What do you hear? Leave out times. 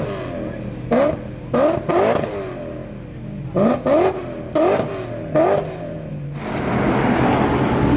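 Supercar engines revving and pulling away.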